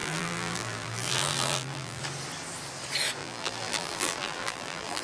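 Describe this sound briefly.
Jjajangmyeon noodles being slurped and eaten from a bowl with chopsticks, in a few short noisy slurps with small clicks between, over a steady low hum.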